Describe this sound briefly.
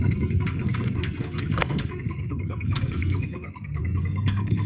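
Old tractor and steam engines running.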